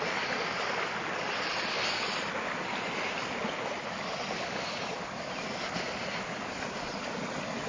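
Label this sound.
creek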